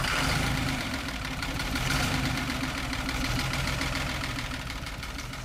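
An engine running with a fast, even pulse, swelling in at the start and fading out at the end.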